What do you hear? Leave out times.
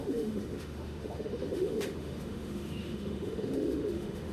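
Domestic pigeons cooing over and over in low, swelling calls.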